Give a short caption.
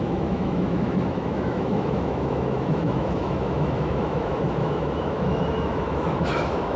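Keisei 3000 series electric commuter train running, heard from inside the passenger car: a steady rumble of wheels on rail.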